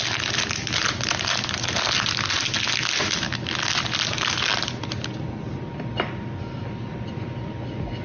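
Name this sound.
plastic bag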